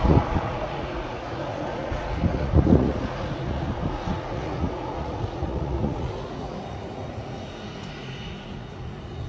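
Twin-turboprop airliner running along the runway at power, a steady engine and propeller drone that fades as it moves away. Two short low thumps about a half and two and a half seconds in.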